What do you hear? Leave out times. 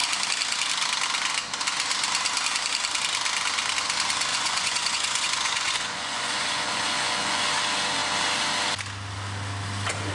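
Workshop machine tools running: a steady electric motor hum.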